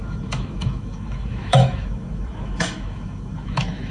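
A metal spoon clicking and tapping against the baking dish while meat sauce is spread over lasagna sheets: about half a dozen light, irregular clicks, the loudest nearly two seconds in.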